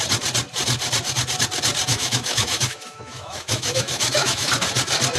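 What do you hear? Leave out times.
Handsaw cutting a block of ebony hardwood in quick back-and-forth strokes.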